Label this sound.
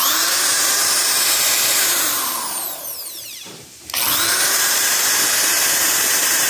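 electric drill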